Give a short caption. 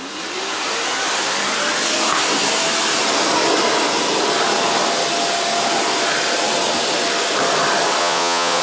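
A few sharp clicks.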